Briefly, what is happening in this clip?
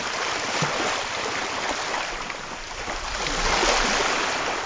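Sea waves breaking on a shore.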